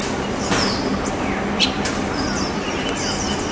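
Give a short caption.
Wild birds chirping and calling in short sweeping notes and brief trills, over a steady background hiss with a low hum.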